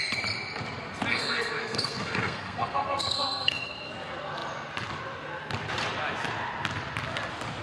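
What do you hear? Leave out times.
A basketball being dribbled hard on a hardwood gym floor, bounce after bounce, echoing in a large gym. Short, high sneaker squeaks come and go throughout.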